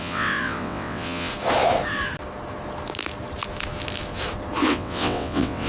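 Sharp crunches of teeth biting into a raw, dirt-covered root: a quiet rustle of dirt being brushed off at first, then a string of crisp crunches from about two and a half seconds in, with a low thud near the end.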